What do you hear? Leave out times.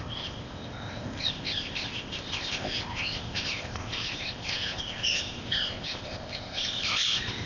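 Small parrots calling: many short, shrill chirps and squawks overlapping.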